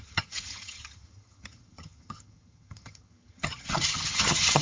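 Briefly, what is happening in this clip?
Irregular sharp chopping knocks and light clinks of hand food preparation.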